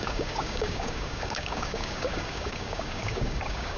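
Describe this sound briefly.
Water lapping against a kayak hull over a steady low wind rumble on the microphone, with scattered light clicks and taps from handling a fishing rod and spinning reel.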